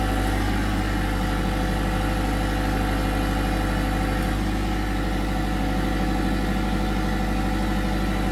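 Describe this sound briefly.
Kubota V3800T four-cylinder diesel generator sets running steadily at constant governed speed (1500 rpm, 50 Hz) with a continuous even drone, the two sets paralleled and sharing the electrical load.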